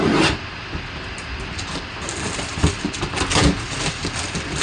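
Shrink wrap being slit with a knife and pulled off a cardboard box: a short scraping rip at the start, then scattered crinkles and crackles of the plastic.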